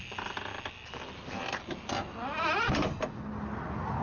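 Truck door hinges creaking as the door swings, then the door shutting with a thud about three seconds in.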